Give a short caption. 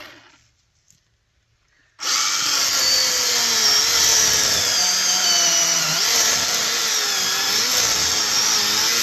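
Milwaukee M18 Fuel cordless chainsaw running and cutting into alligator juniper in three bursts: a short one.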